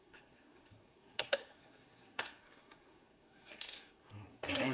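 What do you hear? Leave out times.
Small metal parts of a disassembled Bowley door lock cylinder clinking and knocking as they are handled and set down.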